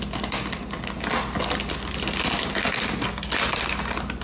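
A plastic bag of glazed pecans crinkling as it is emptied, with irregular clicks of the nuts dropping into a measuring glass.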